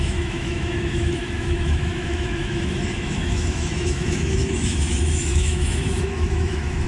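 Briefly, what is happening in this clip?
Freight train of tank wagons rolling steadily past at close range: a continuous rumble of wheels on the rails, with a steady tone running through it.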